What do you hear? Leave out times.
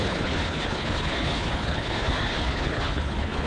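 Steady city street background noise: a low traffic rumble and hiss.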